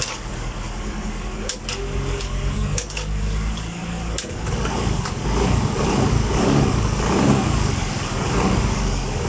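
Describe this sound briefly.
Yamaha Mio Soul GT scooter's single-cylinder fuel-injected engine running on the stand while its fuel pressure is tested, the gauge showing a normal pressure of about 40 psi.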